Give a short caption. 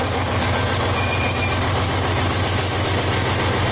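Freight train passing at close range.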